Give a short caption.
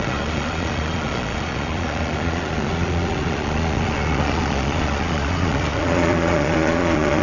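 New Holland Workmaster 75 tractor's diesel engine running as the tractor pulls a box blade over a gravel driveway, with scattered ticks of gravel, fading a little as it moves off.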